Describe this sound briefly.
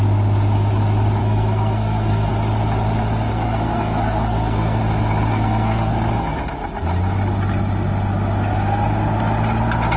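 Heavy diesel engine of earthmoving machinery running steadily under load.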